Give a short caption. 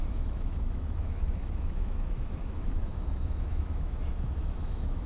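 Thin buzz of a small model aeroplane's motor and propeller, swelling and fading several times as it circles, over a steady low rumble.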